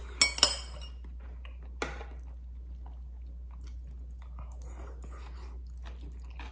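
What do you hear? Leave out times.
Eating ramyun from a stainless steel pot: noodles slurped in several short bursts, with chewing in between.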